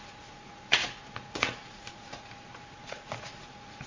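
A deck of oracle cards being shuffled by hand, heard faintly as a few soft, scattered clicks and rustles of card on card. A faint steady high hum runs underneath.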